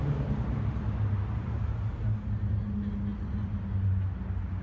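City road traffic: a steady low drone of vehicle engines passing on a busy road.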